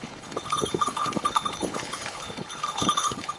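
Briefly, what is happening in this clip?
Sheep bells tinkling as a small flock walks along the road.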